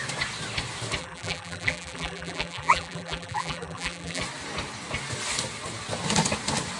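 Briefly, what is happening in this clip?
Young puppies stirring in dry grass.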